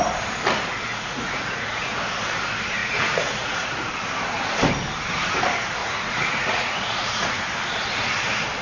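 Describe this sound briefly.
A field of 1/10-scale 2WD electric buggies with 17.5-turn brushless motors racing on an indoor dirt track: a steady mix of motor whine and tyre noise that rises and falls with throttle.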